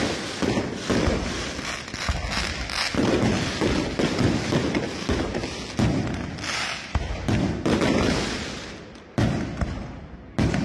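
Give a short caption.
Night mascletà fireworks: a dense, continuous barrage of bangs and crackling bursts with a few brief lulls.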